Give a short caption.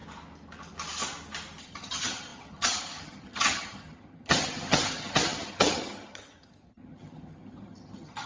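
Repeated sharp plastic-and-metal clacks and rattles from a Maruzen airsoft shotgun being handled, its action worked and its shells loaded.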